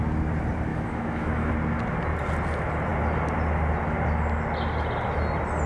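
A steady, low engine drone with a constant hum. A few short bird chirps come about four and a half seconds in.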